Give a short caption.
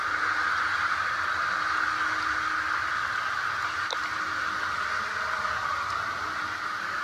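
Steady rushing of foaming water from indoor pool jets.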